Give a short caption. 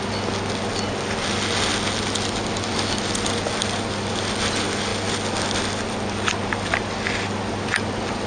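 Soft scratchy rustling of a budgerigar moving about on carpet, with a few sharp clicks.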